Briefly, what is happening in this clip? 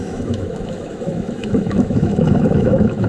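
Scuba regulator breathing heard underwater.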